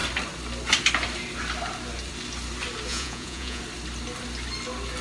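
Sliced onions frying in grease in a skillet, a steady sizzle, with a couple of light clicks about a second in and again near three seconds.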